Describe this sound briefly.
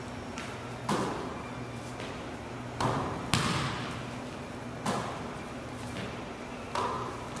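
Basketball hitting the hardwood gym floor, backboard and rim during a shooting drill.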